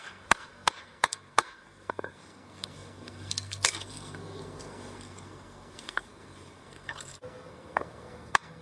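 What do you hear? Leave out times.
A wooden baton striking the spine of a fixed-blade knife to drive it through wood, splitting it into kindling: sharp wooden knocks in quick runs of several blows with pauses between, and wood cracking apart.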